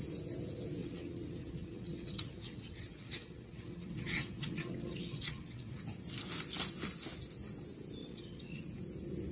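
A steady high drone of insects, with scattered light clicks and rustles as bamboo poles are bound together with a plant strip, over a low rumble.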